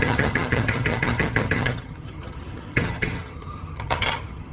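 Wire whisk beating a thick flour-and-chicken-stock roux in a pot: rapid, rhythmic clinking strokes for about two seconds, then a few separate sharp knocks.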